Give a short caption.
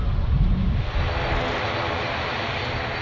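A taxiing Airbus A380's jet engines give a low rumble that rises in pitch.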